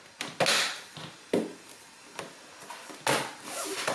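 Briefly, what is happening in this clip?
Plastic clips of a Lenovo Legion Y530/Y540's lower case snapping into place as the cover is pressed down firmly around its edge: a series of sharp, irregularly spaced clicks, about six loud ones with softer clicks between.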